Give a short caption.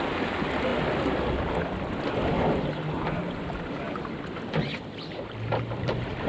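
Water rushing along the hull of a National 18 sailing dinghy under way, mixed with wind buffeting the microphone. A few sharp knocks from the boat come through it.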